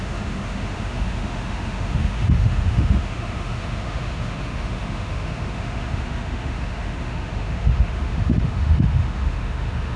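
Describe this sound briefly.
A 1995 Chevrolet Impala SS's V8 idling steadily.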